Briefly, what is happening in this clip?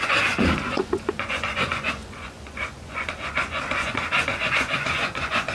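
American Bully dogs panting rapidly, in stretches with short pauses between them, with a few sharp clicks in between.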